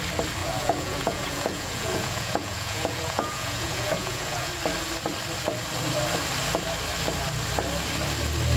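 Wooden spatula stirring chopped garlic in sizzling sauce in a nonstick wok. The frying hiss is steady, and the spatula knocks lightly against the pan about twice a second.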